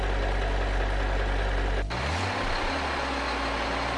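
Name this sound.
engine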